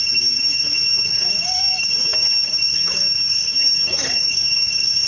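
Steady, high-pitched insect chorus droning on several fixed pitches, with a few faint short voice-like calls rising and falling under it.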